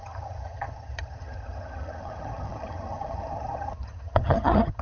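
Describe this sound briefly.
Muffled underwater noise picked up by a camera in a waterproof housing during a freedive.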